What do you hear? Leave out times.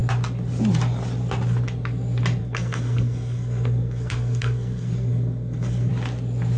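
A white plastic packaging bag being peeled open and handled: scattered crinkles and crackles over a steady low hum.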